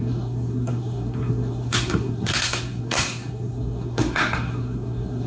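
Sharp plastic clicks and pops as the snap-on lid of a small plastic takeout sauce cup is pried off, about six clicks bunched together from about one and a half seconds in, over a steady low hum.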